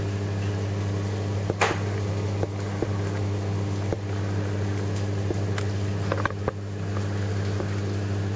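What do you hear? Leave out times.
Steady electrical hum of reef-aquarium pumps, a low drone with evenly spaced overtones, with a few soft clicks now and then.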